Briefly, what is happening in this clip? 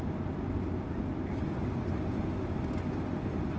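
Steady low cabin rumble inside a Boeing 767-300ER taxiing on its jet engines at low power, with a faint steady hum running through it.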